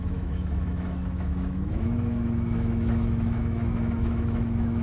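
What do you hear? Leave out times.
Vintage electric trolley car running along the track.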